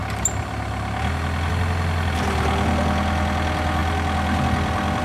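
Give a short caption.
Diesel engine of a Takeuchi TB153FR mini excavator running steadily at low revs.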